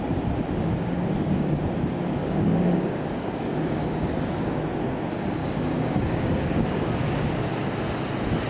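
Steady low rumble of wind and distant ocean surf.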